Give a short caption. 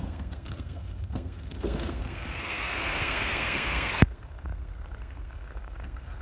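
A frog's defensive scream.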